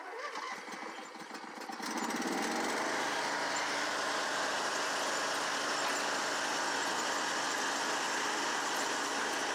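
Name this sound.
small engine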